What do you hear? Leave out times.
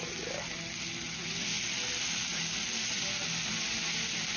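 T-bone steaks sizzling on a hot flat-top steel griddle over a fire pit.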